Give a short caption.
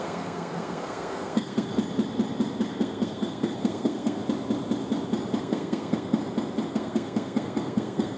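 Hydraulic breaker on an excavator boom hammering a brick wall: rapid, evenly spaced blows in two long runs.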